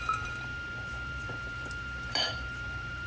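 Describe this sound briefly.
Metal spoon clinking against a ceramic bowl and dish as roasted chickpeas are spooned out and dropped on: single sharp clinks.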